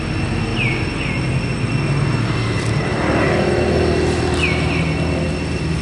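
Outdoor ambience: a low distant engine rumble that swells in the middle and fades again, over a steady thin high whine. Three pairs of short falling chirps come through, one pair about half a second in and another near the end.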